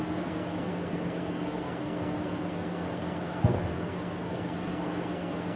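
A steady mechanical hum with a low drone throughout, and one short knock a little past halfway as a part of the dismantled starter is handled on the bench.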